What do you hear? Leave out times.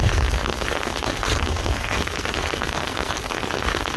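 Steady rain pattering on an open umbrella, thick with tiny drop taps, heard binaurally. A few soft low thuds come now and then.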